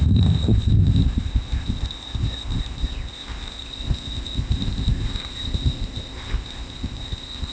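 A steady high insect trill, like crickets, runs under a louder, uneven low rumble.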